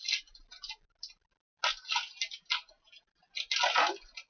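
Foil wrapper of a Panini Mosaic basketball card pack crinkling in the hands and being torn open, in irregular bursts of rustling. The loudest burst comes near the end.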